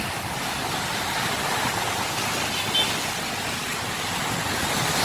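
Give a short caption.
Waves washing against a rocky seawall, with wind on the microphone.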